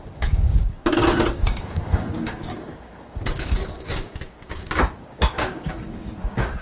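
Kitchen dishes and utensils clattering and clinking as they are handled, in a few short bursts.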